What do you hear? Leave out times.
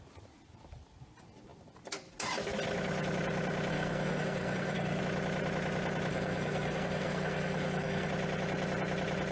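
A John Deere 2032R compact tractor's three-cylinder diesel engine starting with a sharp catch, idling steadily at a constant pitch.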